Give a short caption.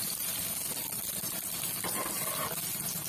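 Potato tikkis coated in cornflour batter sizzling steadily as they shallow-fry in oil on a flat griddle (tawa), with scattered clicks and scrapes of a metal fork and spoon against the pan as the patties are flipped.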